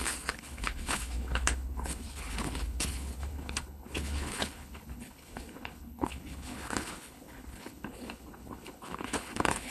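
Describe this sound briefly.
Paper pages of a LEGO instruction booklet being turned one after another: faint rustles and flicks of paper at irregular intervals.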